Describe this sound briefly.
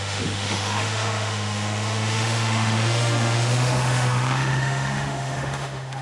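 Nissan Pathfinder SUV driving past on a snow-covered road, its engine pulling steadily under load, with tyre and road noise.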